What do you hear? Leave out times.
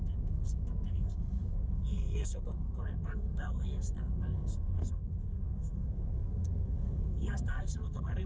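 Car driving on the road, heard from inside the cabin.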